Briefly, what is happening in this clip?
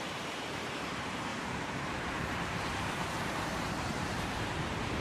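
Airbus A330-300's Rolls-Royce Trent 700 jet engines on final approach in heavy rain: a steady rushing noise that slowly grows louder as the airliner nears.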